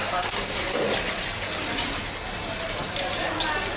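Steady hiss of a busy food-stall counter, with a sharp knock at the start and another about a second in, and voices in the background.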